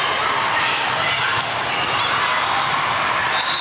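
Volleyball match in a large hall: many overlapping voices of players and spectators, with occasional sharp thuds of volleyballs being hit and bouncing.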